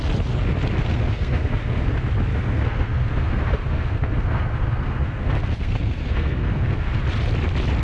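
Heavy, steady wind buffeting on the microphone of a camera riding on a moving Kawasaki Ninja 250 motorcycle.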